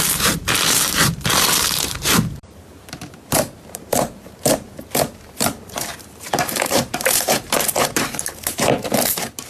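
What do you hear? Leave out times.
Slime being pressed, squashed and kneaded by hand.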